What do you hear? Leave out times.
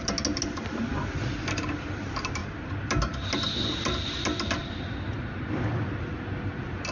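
A ratchet wrench clicking in quick runs, several times over, as the bag clamps of a pouch packing machine are adjusted by hand.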